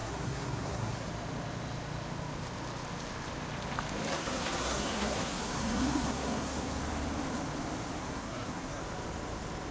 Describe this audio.
Light traffic recorded by TASCAM DR-100 at the corner of a small square, edited in Sound Forge and Adobe Audition
City, field, Street